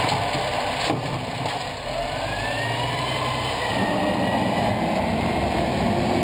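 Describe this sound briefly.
Garbage truck running on the street, its engine a steady low drone.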